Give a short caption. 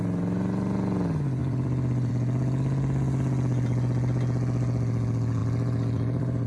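Toyota Tundra pickup's engine revving under load while pulling a stuck vehicle on a recovery strap in snow.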